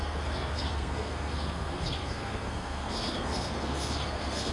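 Small birds chirping over and over above a steady low rumble from a Long Island Rail Road diesel locomotive pulling its train away.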